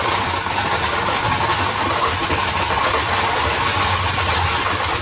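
Steady rolling noise of a horse-drawn carriage moving along a paved street: a continuous rumble and hiss of the wheels and carriage.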